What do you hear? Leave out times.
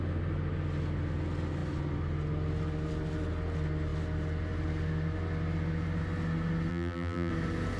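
A small fishing boat's motor running steadily under way, with water rushing along the hull.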